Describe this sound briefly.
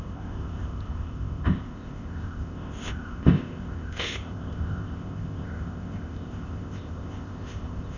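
Short rasping strokes of a rubber cat grooming brush against a tabby cat's fur, over a steady low rumble.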